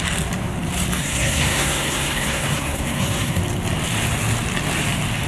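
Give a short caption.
French toast sizzling in hot oil in a frying pan.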